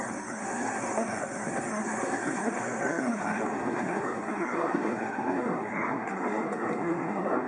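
Three coupled SNCF electric locomotives, two BB 22200s and a BB 7200, passing close by: a steady rolling rumble of steel wheels on the rails, with a few light clicks near the end.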